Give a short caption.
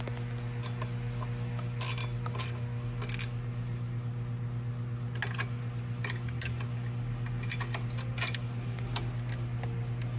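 Small ratchet wrench clicking in short runs and metal nuts and bolts clinking as the catch can is bolted down to its bracket. A steady low hum runs underneath.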